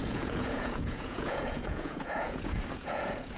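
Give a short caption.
Mountain bike ridden over rocky dirt singletrack: tyres crunching over loose stones, the bike rattling on rocks, with a rumble of wind and ground noise.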